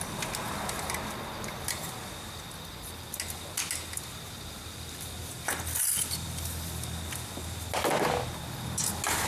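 Needle-nose pliers working a spark plug wire boot loose: scattered small metallic clicks and a few short scraping rustles, the loudest and longest one about seven and a half seconds in.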